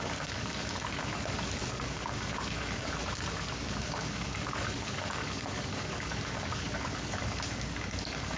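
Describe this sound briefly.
Batter-coated chicken pieces deep-frying in hot oil, sizzling and crackling steadily with scattered pops.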